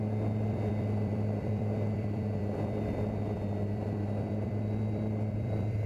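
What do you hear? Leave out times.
DJI F450 quadcopter's electric motors and propellers, heard from the craft itself in flight: a steady hum with small shifts in pitch over a rush of noise.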